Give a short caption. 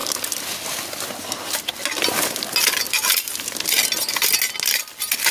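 A small hand digging tool scraping and clinking against stones in dry, gravelly soil.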